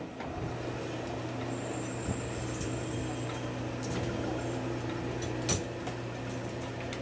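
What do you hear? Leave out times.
Metal knocks and clanks as a hydraulic cylinder is worked on and handled.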